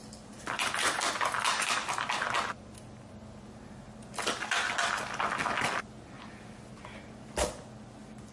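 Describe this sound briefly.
Natto being stirred in its plastic tray and rice spread with a spoon.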